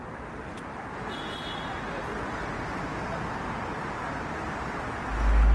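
Street traffic noise: a steady hiss of passing cars, with a brief faint high squeak about one and a half seconds in. Near the end a loud low rumble comes in.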